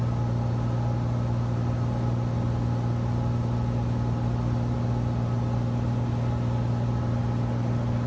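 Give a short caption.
Cessna 172's piston engine and propeller running steadily in flight, heard from inside the cockpit as a constant low drone with a strong hum.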